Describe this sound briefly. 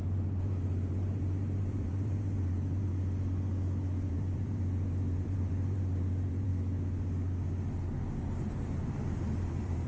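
MWM 6.12 TCE six-cylinder turbodiesel of a VW 17.230 EOD bus running under way, heard from inside the passenger cabin: a steady engine drone over road noise.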